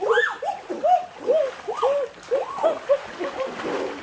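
A run of short rising-and-falling animal calls, about two or three a second, over running river water with some splashing.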